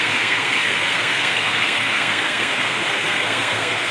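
Rain falling as a steady, even hiss.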